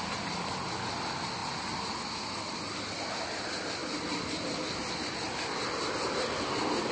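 Steady road-traffic noise from a busy nearby road, an even hiss of passing vehicles.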